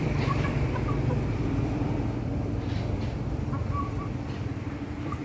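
Caged black-bone silkie chickens giving short, soft, high chirps every so often. A steady low mechanical hum runs underneath.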